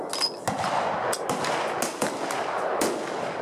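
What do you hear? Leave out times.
Rifle fire along a firing line: many sharp shots at irregular intervals, some close together, over a steady background noise.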